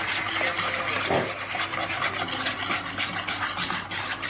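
Eggs being beaten in a bowl: rapid, even scraping strokes of the utensil against the bowl, about eight a second, with one louder knock about one and a half seconds in.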